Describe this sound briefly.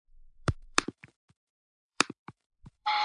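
Silence.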